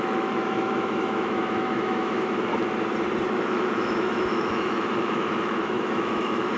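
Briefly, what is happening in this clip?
Radio-controlled scale Cat 374F excavator running steadily as it digs and swings, an even mechanical whine.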